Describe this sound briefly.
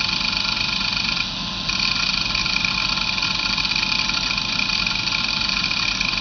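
Areal Technology MD2085 2.5-inch hard drive with glass platters, running steadily with a high whine over a hiss while its heads are driven through a seek test. The drive is in good health.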